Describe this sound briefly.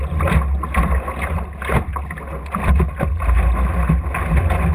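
Water slapping and splashing against the hull of an Optimist dinghy under sail, with many small knocks, over a steady low rumble of wind buffeting the bow-mounted camera's microphone.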